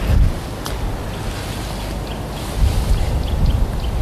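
A golf club striking the ball on a short chip shot: a single sharp click about a second in.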